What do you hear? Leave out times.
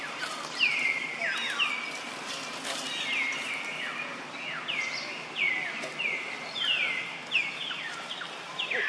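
Birds calling over a steady outdoor background hiss.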